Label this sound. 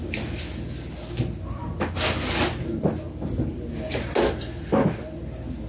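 person moving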